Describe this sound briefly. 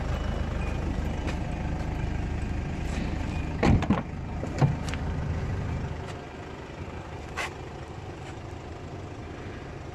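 Scattered knocks and clunks from a car's doors and interior fittings being handled.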